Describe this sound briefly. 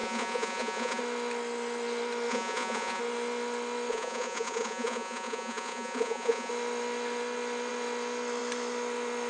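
Case 580CK backhoe's engine running at a steady speed with a constant whine as the tractor drives along pushing snow.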